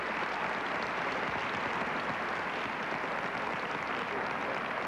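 A large theatre audience applauding steadily, cutting off suddenly near the end.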